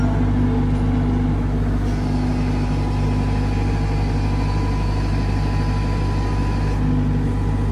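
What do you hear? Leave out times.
Gehl R260 skid-steer loader's diesel engine running steadily, with a strong hum that comes and goes in its note.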